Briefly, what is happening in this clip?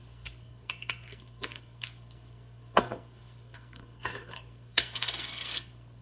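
Scattered light clicks, taps and knocks of spice containers handled on a countertop.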